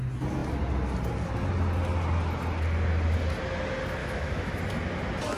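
Steady outdoor traffic noise with the low hum of a nearby vehicle engine, which cuts off about three seconds in.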